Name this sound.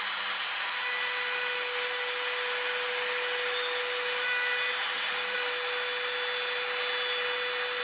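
router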